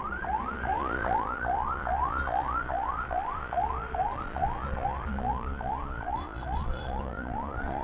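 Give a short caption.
Emergency-vehicle siren in yelp mode.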